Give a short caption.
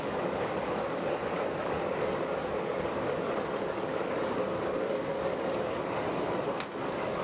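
Road roller's diesel engine running steadily with a fast, rattling knock.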